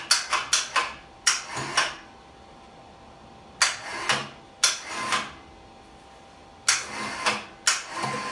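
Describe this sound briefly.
Scattered short knocks and clanks of steel parts being handled on the workbench.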